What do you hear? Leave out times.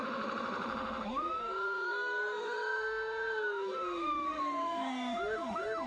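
Several fire truck sirens sounding at once as the engines pass.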